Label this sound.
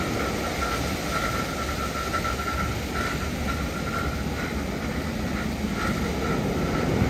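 car wash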